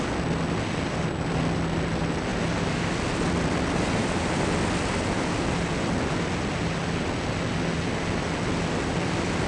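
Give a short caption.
Wind rushing over the mic of a small camera in the belly of a ParkZone T-28 Trojan RC plane in flight, with the steady drone of its electric motor and propeller that grows stronger and fades several times.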